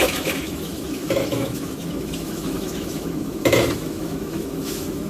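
Kitchen sink tap running steadily, left on so the water warms up, with two brief louder splashes or knocks, one at the start and one after about three and a half seconds.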